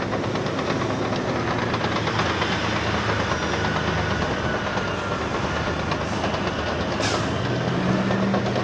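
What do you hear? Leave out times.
Heavy diesel earthmoving machines working: a Caterpillar 390D excavator and 773D dump trucks.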